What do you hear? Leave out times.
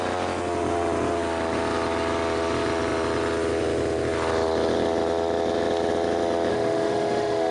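Two-stroke gas chainsaw running loud. It revs in short bursts.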